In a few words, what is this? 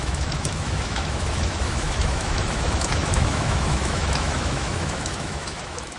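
rain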